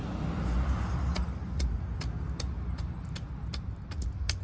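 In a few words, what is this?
outdoor rumble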